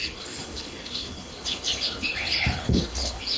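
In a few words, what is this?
broom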